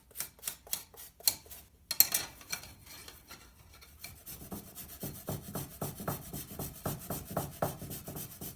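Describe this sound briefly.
Fresh ginger root being grated on a long metal rasp grater.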